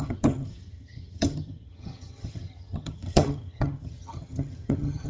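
Several sharp knocks and clicks at irregular intervals as tools and small carburettor parts are handled during carburettor cleaning.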